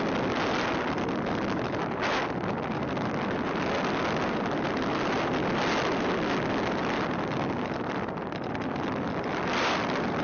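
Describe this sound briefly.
Wind rushing over an RC plane's on-board microphone as the Multiplex EasyStar glides.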